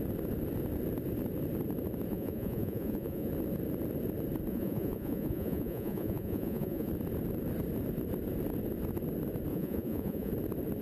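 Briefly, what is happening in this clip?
Motorcycle riding at road speed: heavy wind rush on the bike's microphone over the running engine.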